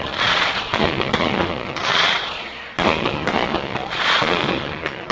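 Aerial firework shells bursting one after another with sharp bangs every second or two, between them a constant crackle and fizz from the burning stars.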